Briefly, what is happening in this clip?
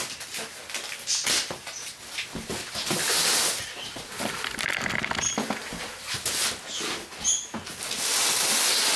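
Handling noise from a large cardboard shipping box being moved about on a wooden floor: several separate knocks and rustles.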